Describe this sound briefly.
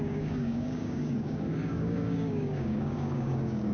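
Several LS1 V8 sprint cars racing on a dirt oval, their engines rising and falling in pitch as they pass close by and back off for the turns, several engines heard at once.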